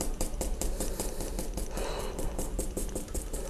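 Paintbrush dabbing on watercolour paper: a run of light taps, several a second, over a low steady hum.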